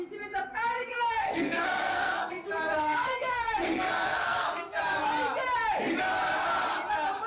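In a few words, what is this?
crowd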